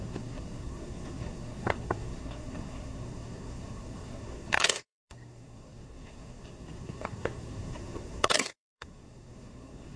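Canon PowerShot S5 IS shutter clicking twice, a little under four seconds apart, as it takes still photos while recording video. Each click is followed by a brief total dropout of the sound, over a steady low hum with a few faint ticks.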